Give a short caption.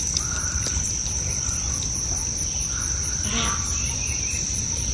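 Insects chirring steadily in a high, even pitch, with a faint fast pulsing above it.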